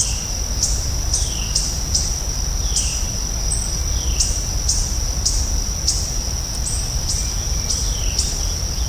palmyra Cove July 5 2021 5
Recorded with a phone and edited with Adobe Audition.
Palmyra Cove Nature Preserve, Palmyra, NJ, USA
July 2021